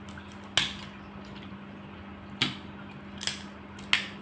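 Cooked crab shell cracking and snapping as it is pried and picked apart by hand, four sharp cracks at uneven intervals.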